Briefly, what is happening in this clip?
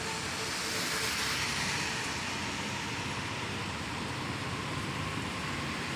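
Traffic on a rain-soaked road: a steady hiss of tyres on wet tarmac.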